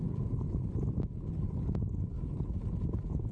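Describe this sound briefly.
Heavy wind rumble on the microphone as a mountain bike rolls over rocky desert ground, with scattered clicks and rattles from the tyres and bike.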